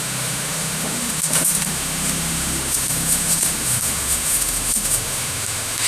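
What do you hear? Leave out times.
The plastic packaging of a new SSD being pried open with a tool and the drive lifted from its plastic tray.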